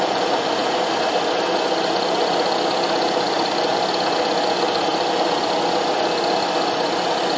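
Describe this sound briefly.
Milling machine running steadily with an end mill cutting aluminium, as the workpiece is turned under the cutter on a rotary table to round it to a radius.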